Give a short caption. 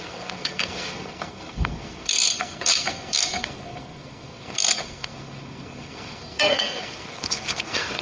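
Ratchet wrench tightening the fill plug on the front differential: a handful of separate sharp metallic clicks and clinks.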